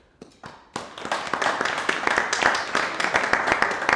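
Audience applauding: a few scattered claps, then full applause from about a second in.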